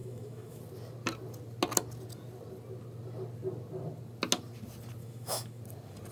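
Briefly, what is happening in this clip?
Light taps, clicks and rustles of hands pressing yarn onto a glued piece of cardboard and handling the card on a wooden desk, a few separate small knocks over a steady low room hum.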